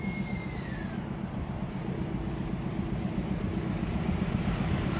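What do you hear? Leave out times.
KAI CC 206 diesel-electric locomotive approaching with its passenger train.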